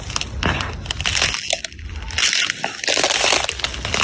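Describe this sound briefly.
Rubber boots stepping through thin ice over a frozen muddy puddle, the ice crunching and crackling under each step in a string of short bursts.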